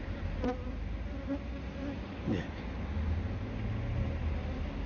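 Korean native honeybees (Asian honeybees) buzzing around their hive entrance as foragers fly in with pollen, the sign of an active colony that has come through winter. A steady hum runs underneath, and single bees buzz briefly close by, once about a second in and again about two and a half seconds in.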